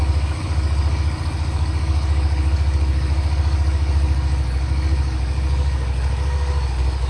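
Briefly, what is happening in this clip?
Suzuki SV650X's 645 cc V-twin idling steadily through its stock exhaust while still cold.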